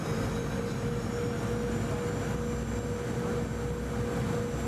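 Cabin noise of a Boeing 717-200 on final approach, heard beside its rear-mounted Rolls-Royce BR715 turbofan: a steady rumble with a constant hum and a thin high whine.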